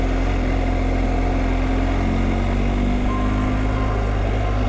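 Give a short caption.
BMW GS Adventure motorcycle engine running on the road.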